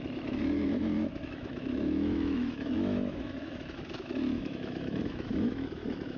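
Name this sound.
dirt bike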